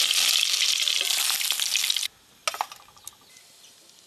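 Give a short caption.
Fish pieces, rubbed with salt and turmeric, sizzling steadily in hot mustard oil in a wok.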